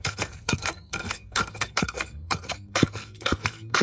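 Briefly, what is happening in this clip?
A metal spade digging into soil and brick rubble at the foot of a brick wall.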